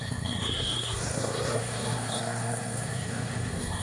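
Busy street ambience: a steady low rumble of traffic with faint voices in the background and a thin high tone that comes and goes.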